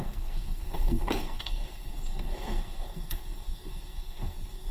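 A few scattered sharp clicks and light knocks. No wiper motor is heard running: the seized wiper linkage does not move.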